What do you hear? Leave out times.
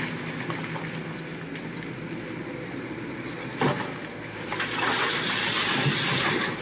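SANY crawler excavator's diesel engine running under load as its bucket digs into and dumps broken quarry stone, with rock scraping and clattering.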